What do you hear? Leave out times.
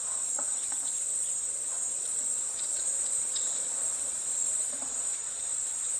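Steady, high-pitched chorus of insects droning without a break.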